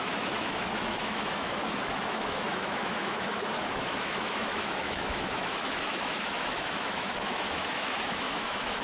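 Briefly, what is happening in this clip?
Rushing water of a small mountain creek, a steady hiss of water running over rock.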